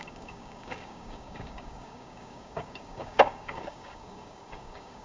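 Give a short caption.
Split firewood being stacked by hand, pieces of wood knocking against the pile in a scatter of light clicks and knocks.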